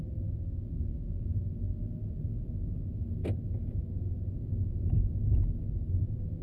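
Cabin sound of a 2013 Nissan Leaf electric car driving with the air conditioning off: quiet, with a low steady road rumble and a faint thin whine that rises slightly and then holds. A single sharp click sounds about three and a half seconds in, with two fainter ticks shortly after.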